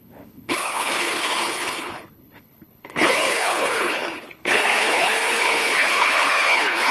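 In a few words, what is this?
chainsaw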